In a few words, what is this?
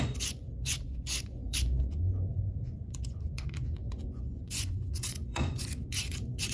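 ratchet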